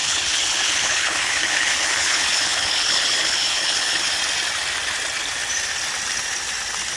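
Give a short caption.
Homemade centrifugal water pump driven by a 775 DC motor, running with a high motor whine.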